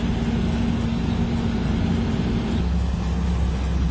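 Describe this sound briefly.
Iveco Eurocargo truck's diesel engine running steadily while driving, heard from inside the cab.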